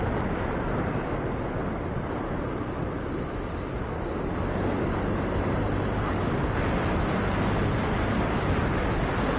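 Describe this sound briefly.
A loud, steady engine running under a heavy rushing noise.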